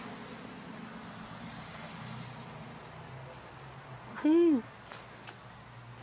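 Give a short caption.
Steady high-pitched drone of insects calling.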